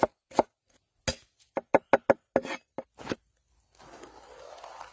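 A wide-bladed kitchen knife chopping a red onion on a wooden cutting board: about a dozen sharp, uneven chops in quick succession. About four seconds in this gives way to a softer, steady rustling noise.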